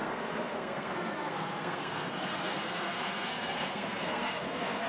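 Steady roar of an airliner's jet engines passing overhead, holding an even level throughout.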